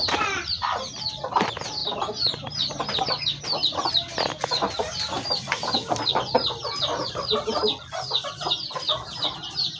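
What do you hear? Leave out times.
Chickens clucking.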